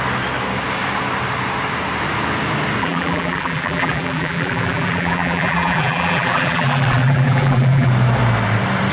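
Road traffic noise, with a motor vehicle's low engine hum swelling to its loudest about three-quarters of the way through and then easing off.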